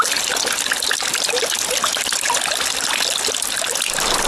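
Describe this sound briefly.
Water trickling and splashing into a shallow pool, with many small drips and plinks scattered through it.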